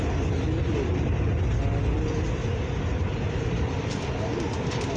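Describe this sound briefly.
New York City subway 4 train running, heard from inside the car: a steady low rumble of the train on the rails.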